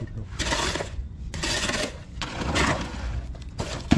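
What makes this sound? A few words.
shovel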